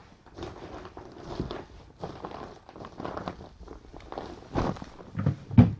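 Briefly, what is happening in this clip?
Footsteps and scuffing of a person walking about on the floor, irregular throughout.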